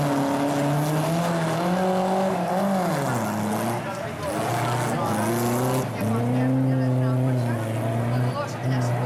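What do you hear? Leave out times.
A classic rally car's engine revving hard and falling back again and again as it is driven around a dirt course.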